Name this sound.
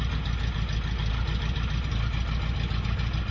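aircraft engine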